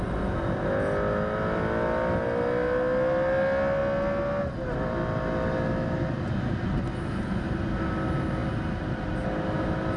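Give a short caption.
Aston Martin Vantage engine heard from inside the cabin, pulling hard with its note climbing steadily and dropping sharply at each upshift, about five climbs in all, over a loud steady road and tyre rumble.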